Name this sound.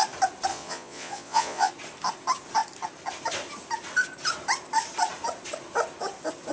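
puppy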